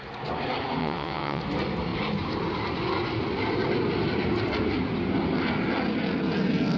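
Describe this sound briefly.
F-16 fighter jet flying past.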